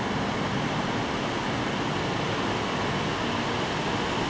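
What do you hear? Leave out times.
E5 series Shinkansen train pulling out of the station.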